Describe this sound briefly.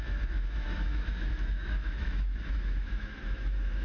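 ATV engine picking up speed.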